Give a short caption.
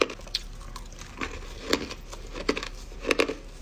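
Crushed ice being bitten and chewed.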